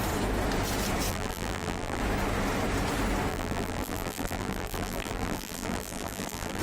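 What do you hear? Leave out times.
Origami paper rustling and being creased under fingers: a scatter of short, crisp rustles.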